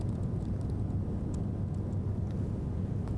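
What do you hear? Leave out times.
Steady, loud low rumble with a few faint clicks scattered through it.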